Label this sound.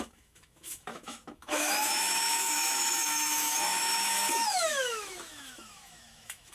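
table saw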